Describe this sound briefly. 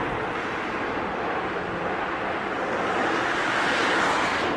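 Rolls-Royce Trent 7000 turbofans of an Airbus A330-800 airliner on final approach, a steady jet roar that swells and fades several times.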